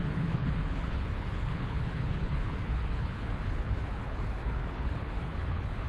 cologne, mediapark, brücke
On the bridge that leads over a small artificial lake on a late afternoon. Some mellow wind and some passengers.
soundmap nrw - social ambiences - sound in public spaces - in & outdoor nearfield recordings
20 September 2008, ~12:00